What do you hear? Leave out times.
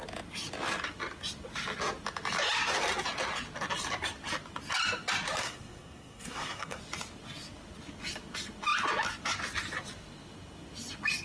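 Latex balloon squeaking and rubbing as a felt-tip marker draws lines across it and hands grip and turn it. The squeaks come in irregular short bursts.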